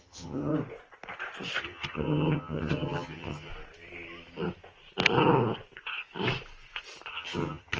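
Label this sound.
dog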